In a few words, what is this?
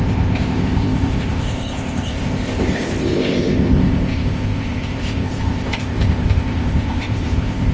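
freight train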